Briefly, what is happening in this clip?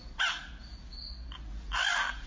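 Albino Pacman frog giving distress screams as it is poked: three short cries.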